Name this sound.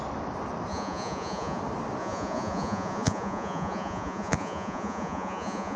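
bird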